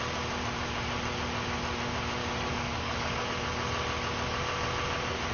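Steady, even drone of a C-5 Galaxy's four turbofan engines as the transport flies low on approach, with a steady whine over the rumble.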